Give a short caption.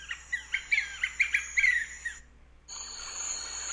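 White-fronted nunbird recordings played one after another: three stretches of fast, dense chattering call notes, each cut in abruptly, over a steady high-pitched tone.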